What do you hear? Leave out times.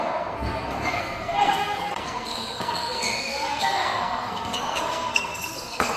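Badminton doubles rallies in a large indoor hall: sharp racket strikes on the shuttlecock at irregular intervals, with people's voices throughout, echoing in the hall.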